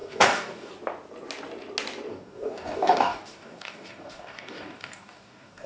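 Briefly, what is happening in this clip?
A Gordon Setter puppy moving about and playing with a toy on a wooden floor: irregular clicks and knocks.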